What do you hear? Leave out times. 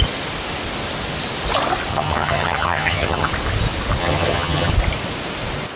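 Canoe paddling: water splashing and dripping from paddle strokes.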